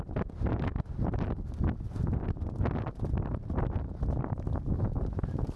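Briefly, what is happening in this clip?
Loud wind buffeting the microphone of a jockey-worn camera on a galloping racehorse: a heavy, steady rumble broken by frequent irregular thumps and knocks.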